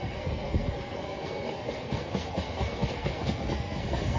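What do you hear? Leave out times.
A long freight train of empty open box wagons rolling past, its wheels clicking and rumbling over the track.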